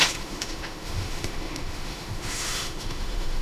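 Clear plastic sheet of OCA adhesive film rustling and crinkling as it is handled, in two short bursts: one just after the start and a longer one about two seconds in.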